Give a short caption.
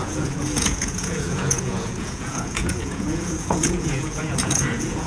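Poker chips clicking in short, scattered bursts as a player handles his chip stack, over a faint murmur of voices.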